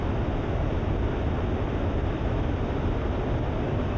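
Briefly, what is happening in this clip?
Rushing water of a headwater mountain stream: a steady, unbroken roar of water over rocks.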